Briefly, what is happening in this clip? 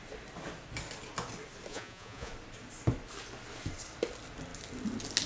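Plastic trading-card pack wrappers crinkling and tearing as packs are opened, in irregular short bursts with a few sharp ticks in between.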